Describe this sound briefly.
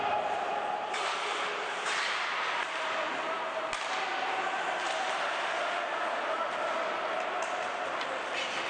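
Ice hockey rink sounds: shouting voices echo over the ice, with scattered clacks and knocks of sticks, puck and boards.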